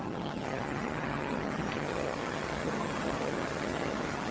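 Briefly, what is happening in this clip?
Footsteps on a gravel trail.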